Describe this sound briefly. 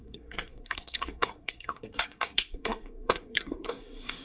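Close-miked wet mouth sounds of a person eating soft, jelly-like balloon pudding off a spoon.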